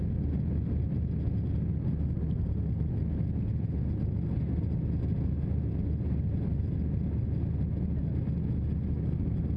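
Steady cabin noise inside an Airbus A320-200 climbing after take-off: a constant low rumble of the jet engines and rushing air, without change in pitch or level.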